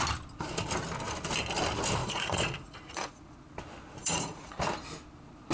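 Hard plastic model kit parts of an AMT Klingon Bird of Prey being handled and set down on a cutting mat: a scatter of light knocks and clicks with rustling between, the loudest knock about three and a half seconds in.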